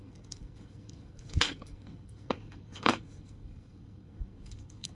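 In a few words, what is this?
slate pencils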